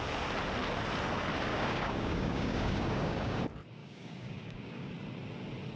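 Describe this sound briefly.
Wind blasting the microphone and water rushing past a speedboat running fast across open sea, a loud, dense noise that swells and eases.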